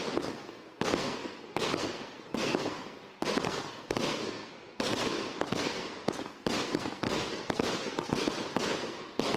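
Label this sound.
fireworks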